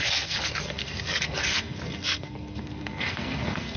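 Short hissing bursts of an aerosol spray, about four of them, applying fluorescent magnetic particle ink to a steel weld during a magnetic particle test, over a steady low hum.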